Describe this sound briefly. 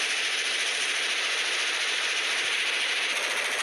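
Suppressed belt-fed light machine gun firing one long continuous burst, its rapid shots running together into a single steady, even sound. The fire is sustained long enough to heat the suppressor until it glows.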